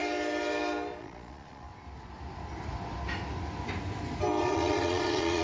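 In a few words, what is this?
train horn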